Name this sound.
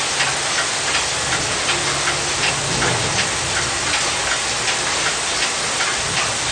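clock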